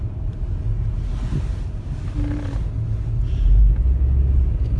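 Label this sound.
car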